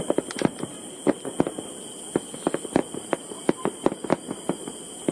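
Aerial fireworks going off in a rapid, irregular barrage of sharp bangs, about four a second.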